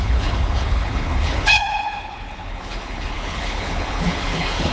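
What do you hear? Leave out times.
Pt47 steam locomotive and its coaches rolling slowly past, a steady rumble with irregular clanks from the wheels and running gear.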